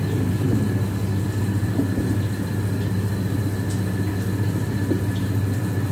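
A steady low mechanical hum with a couple of faint clicks.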